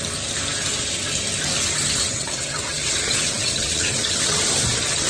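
Handheld shower head spraying a steady rush of water over a small dog's head in a bathtub, rinsing shampoo out of the coat.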